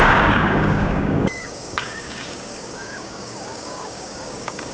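Crowd noise dying away, cut off abruptly about one and a half seconds in. Then quiet open-air ambience with faint bird chirps and a couple of light clicks.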